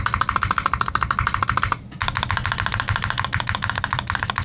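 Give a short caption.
Typing on a 60% mechanical keyboard with lubed Gateron Yellow Milky linear switches, an aluminium plate and thin PBT keycaps: a fast, even stream of key clicks broken by a few short pauses.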